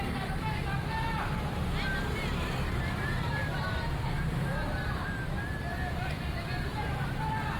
Sec., Jiangning Rd., 板橋區, New Taipei City - Walking in the traditional market
Walking through the traditional market, Cries of street vendors, A large of motorcycles and people are moving in the same street